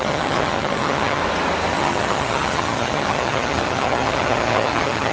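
Heavy dump truck's diesel engine running steadily with a low hum while its tipper body is raised to unload sand.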